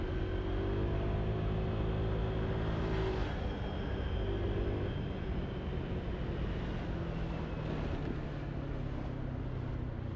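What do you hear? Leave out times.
Honda PCX 125 scooter's single-cylinder four-stroke engine running under way.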